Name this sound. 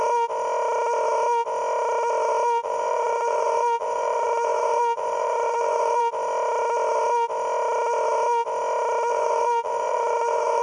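looped sound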